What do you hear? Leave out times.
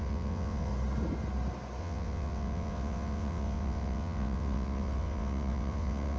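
Heavy diesel earthmoving machinery running steadily under work, its engine sound dipping briefly a few times as the load or revs change.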